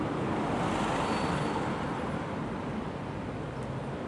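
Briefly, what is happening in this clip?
Street traffic running steadily.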